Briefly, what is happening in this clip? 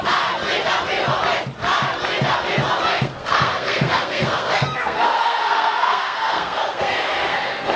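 A student crowd in the stands cheering and yelling all together.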